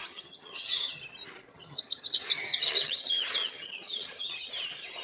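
Small birds chirping, with a fast run of high, down-sweeping notes in the middle.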